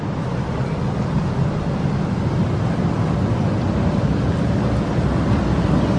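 Outdoor hot tub's jets running, churning the water in a steady rushing noise that grows louder toward the end.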